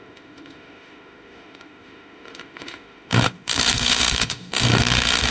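Stick-welding arc crackling in short runs: struck about three seconds in for a brief burst, then two longer runs of crackle about a second each with short breaks between.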